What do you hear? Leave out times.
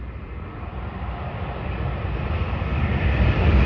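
E7/W7-series Hokuriku Shinkansen train approaching at full speed to pass through a station without stopping.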